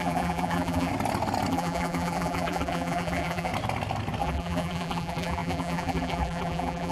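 V8 engine of a C2 Chevrolet Corvette Sting Ray convertible, running steadily at low speed as the car rolls slowly past.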